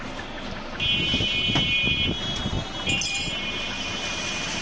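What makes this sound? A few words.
vehicle horn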